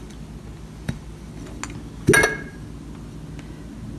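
Empty glass candle jar handled in the hands: a few faint taps, then one sharp clink a little past two seconds in, with a brief ring from the glass.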